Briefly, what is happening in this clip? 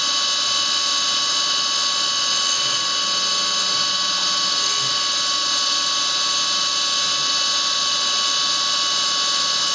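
CNC mill spindle running a 1/8-inch ball end mill through light 3D profiling passes under flood coolant. It gives a steady whine of several fixed high tones over the hiss of the coolant spray.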